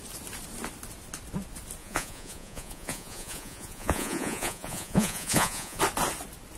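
Light clicks and scratchy rustles of hand sewing: a needle pushed through cloth and thread drawn through it while working a randa needle-lace edging stitch. The handling sounds come more often a little past halfway through.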